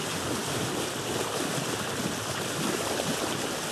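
A steady wash of sea water, an even rushing noise with small splashy flickers.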